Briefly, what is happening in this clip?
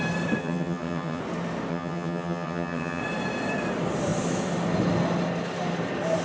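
NJ Transit Multilevel commuter coaches rolling by on wet rails, a steady rumble and hum with short wheel squeals.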